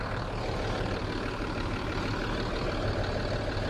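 A bus's four-cylinder diesel engine idling steadily, heard loud and close through the open engine cover inside the cabin.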